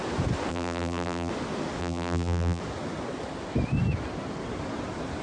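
Surf washing and breaking on a rocky shore, a steady rush of sea noise, with a few short low rumbles on the microphone about a half, two and a half and four seconds in.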